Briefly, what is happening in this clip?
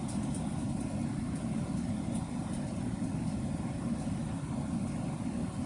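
Steady, unbroken low rumble of background noise with a faint high hiss over it, and no distinct events.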